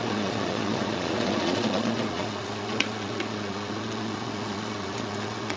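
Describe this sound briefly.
Metal lathe turning a small brass part, a steady machine hum.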